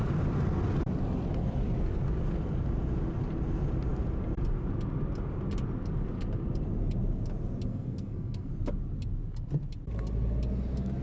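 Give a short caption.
A car in motion heard from inside the cabin: steady road and engine noise.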